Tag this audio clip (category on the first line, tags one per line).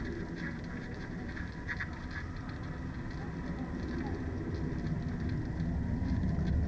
Soundscapes > Nature
phenological-recording
artistic-intervention
data-to-sound
nature
field-recording
sound-installation
weather-data
modified-soundscape
soundscape
Dendrophone
raspberry-pi
alice-holt-forest
natural-soundscape